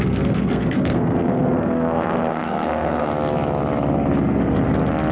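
Radial-engine propeller warplanes flying low past, a loud steady engine drone whose pitch slowly shifts as they go by.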